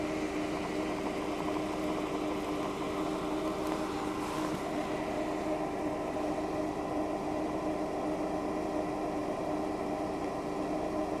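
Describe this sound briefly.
Steady machine hum made of several fixed tones, unchanging in level and pitch.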